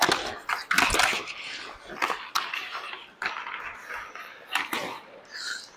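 Ice hockey play on a player's body mic: skate blades scraping and cutting on the ice, with a series of sharp knocks from sticks and puck, clustered in the first second and a half and again around two and a half and five seconds in.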